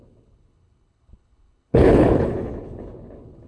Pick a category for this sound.
Sound effects > Objects / House appliances